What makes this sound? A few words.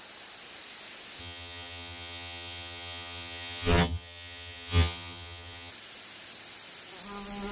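insect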